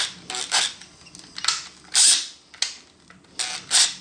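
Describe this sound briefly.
Electric drill boring into an aluminum part. It gives a series of short trigger pulses.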